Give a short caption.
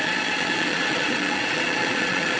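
Homemade metal lathe running under load, a carbide-insert turning tool facing a spinning metal ring in the chuck.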